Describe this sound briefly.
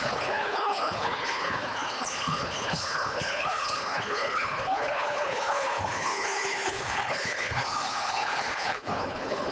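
Basketball dribbled on a hardwood gym floor during live play, with indistinct voices of players and spectators throughout, echoing in a large gym.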